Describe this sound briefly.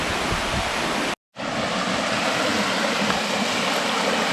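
Shallow rocky river rushing steadily over stones, a constant hiss of running water.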